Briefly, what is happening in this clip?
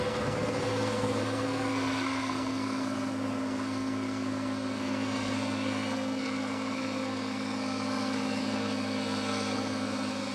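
Tatra 813 8x8 trial truck's diesel engine running loud and steady at high revs under heavy load as the truck climbs a steep dirt slope, its note holding one pitch for most of the time.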